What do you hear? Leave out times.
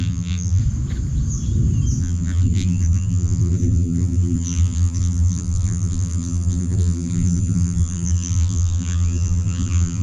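Rural outdoor ambience: a steady low rumble under a constant high insect drone, with many short bird chirps scattered throughout.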